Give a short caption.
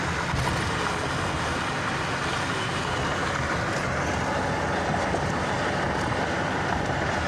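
Ford pickup truck driving at highway speed on a wet road, heard from inside the cab: a steady engine drone under tyre and road noise.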